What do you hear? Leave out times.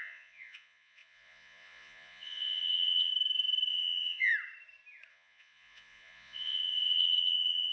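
Sirtu songbird singing loud phrases.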